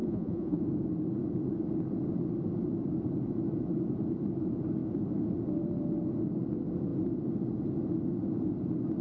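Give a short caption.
Steady cabin noise of a Boeing 737-700 in flight, heard from a window seat by the wing: a constant low rumble of its CFM56 jet engines and the airflow over the fuselage as the airliner descends toward landing.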